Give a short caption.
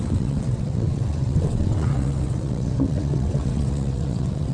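A boat's engine idling with a steady low hum, with water splashing against the hull.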